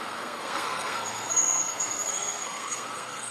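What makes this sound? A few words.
siren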